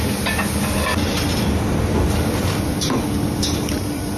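Metal tongs clinking against a charcoal grill's steel grate as a live lobster is held down, a few sharp clinks over a steady hum, the loudest about three seconds in.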